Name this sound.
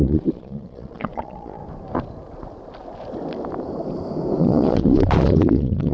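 ocean waves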